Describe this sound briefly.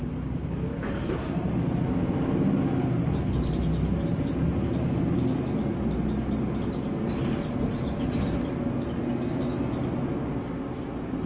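Cabin noise of a Mercedes-Benz Conecto NGT city bus, from its rear-mounted OM 936G natural-gas engine and Voith automatic gearbox.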